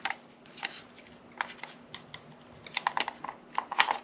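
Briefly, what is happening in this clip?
Irregular small plastic clicks and taps as the plastic housing of a seat heater switch is pried apart and handled on the bench.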